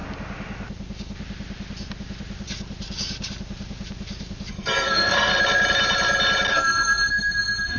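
A telephone bell rings once, a little after halfway, for about two seconds, its tone lingering as it fades. A steady low hum runs underneath.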